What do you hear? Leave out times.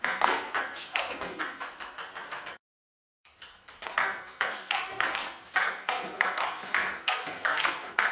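Table tennis rally.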